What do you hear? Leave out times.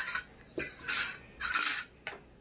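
Metal spoon and fork scraping and clinking against a glass salad bowl, in several short bursts.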